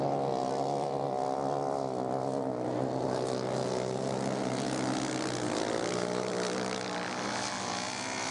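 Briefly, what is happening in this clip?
Several motorcycle engines racing on a beach sand track, revving up and down as the bikes accelerate and pass.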